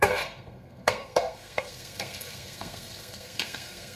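A utensil stirring in a metal pot and knocking against it several times, the loudest knocks in the first second and a half, over a steady sizzle of food frying on the hob.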